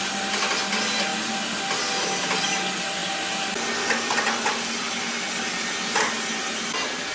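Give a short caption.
Steady whirring of sawmill machinery, with scattered knocks and clanks from heavy timber being handled on the hoist.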